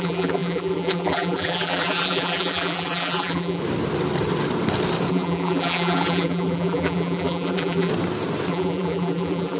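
A sharp snap, then about two seconds of paper tearing and crinkling as a brown paper courier mailer is ripped open, and a shorter paper rustle about six seconds in. A steady low hum runs underneath.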